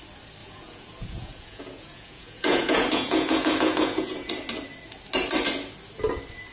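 Metal spoon knocking and scraping against a kadhai while stirring curry. A dull thump comes first, then a quick run of sharp clinks for about two seconds, and a few more after a short pause.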